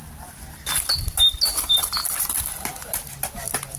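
Footsteps crunching on gravel, starting about a second in as a run of irregular short crunches. A few brief bird chirps sound over them in the middle.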